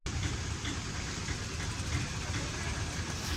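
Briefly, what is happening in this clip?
Steady low rumble of idling vehicles and traffic, an even background hum with no distinct events.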